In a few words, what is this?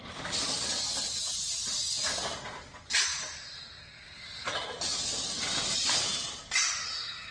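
pneumatic cylinder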